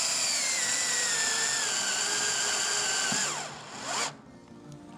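Power drill driving a self-tapping screw into aluminium tubing over steel conduit: a loud, steady motor whine that slowly sinks in pitch as the screw goes in, then slows, briefly picks up again and stops about four seconds in.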